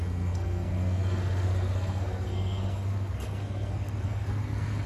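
A steady, loud low hum from a motor or engine running, with street noise.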